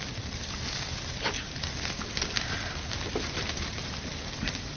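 Meat frying on a griddle: a steady sizzling hiss, with a few light clicks.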